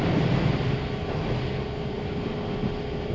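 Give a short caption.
Keihan 3000 series electric train running, heard from inside the passenger car: wheel-and-rail rumble with traction motor hum.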